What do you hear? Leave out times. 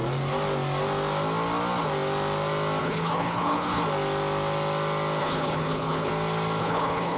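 V8 engine with a standard set of headers, at full throttle on a drag strip pass, heard from inside the car. The engine note climbs and drops back several times as the car shifts up through the gears.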